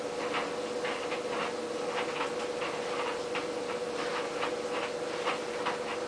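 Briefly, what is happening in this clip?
White Knight CL432WV tumble dryer running on low heat: a steady motor hum with irregular light ticks and taps as the load of acrylics tumbles in the drum.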